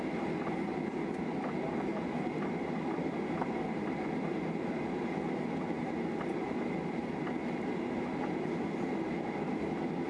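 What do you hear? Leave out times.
Steady cabin noise of a Boeing 737-800 taxiing, with its CFM56-7B engines at idle, a steady high whine and the rumble of the wheels on the taxiway with faint scattered knocks.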